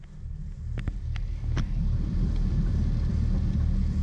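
Sportfishing boat's engines running in a steady low rumble. A few sharp clicks come in the first two seconds, and the sound dips briefly just after the first one.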